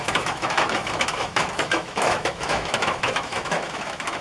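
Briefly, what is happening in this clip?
Rain falling on a tin roof: a dense, steady patter of drops striking the metal.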